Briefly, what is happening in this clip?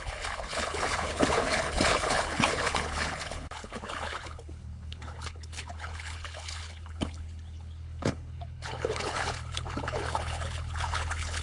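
A motor runs with a steady low hum while water splashes and trickles.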